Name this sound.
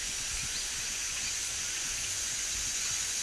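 insects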